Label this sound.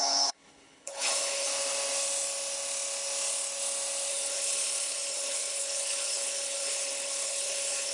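belt sander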